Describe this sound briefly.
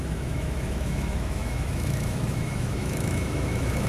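Steady hum of road traffic, cars and buses running on the street and flyover below.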